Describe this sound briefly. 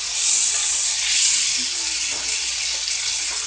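Cubes of vegetable frying in oil in a cast-iron skillet: a steady sizzle while they are stirred and turned with a spatula.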